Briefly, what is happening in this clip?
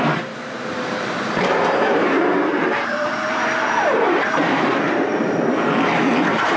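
SHARP EC-KP7F-A vacuum cleaner running, its hose nozzle sucking in skirt fabric. A steady rush of air carries a motor tone underneath.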